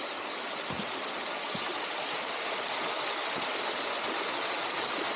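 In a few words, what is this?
waterfall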